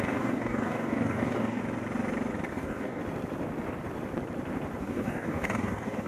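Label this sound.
motorcycle engine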